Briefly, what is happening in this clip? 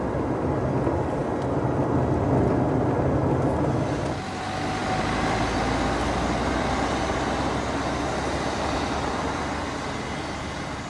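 Suzuki Swift hatchback driving: a steady low road-and-engine rumble heard from inside the cabin.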